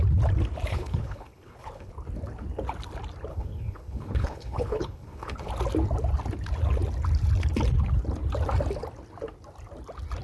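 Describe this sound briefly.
Kayak being paddled: water splashing and dripping off the paddle at irregular strokes.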